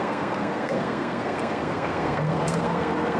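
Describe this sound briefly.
A few light metallic clicks and taps as a front brake pad is worked into its caliper bracket against the pad's spring clips, over a steady background hiss.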